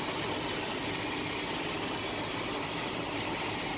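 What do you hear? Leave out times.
Bell 206 helicopter's turbine engine and rotor heard from inside the cabin in flight: a steady, unbroken drone.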